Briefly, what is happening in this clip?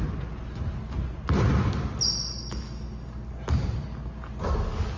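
Basketball bouncing and dribbling on a hardwood gym floor, irregular thuds that echo in the large hall. Sneakers squeak briefly on the floor a few times.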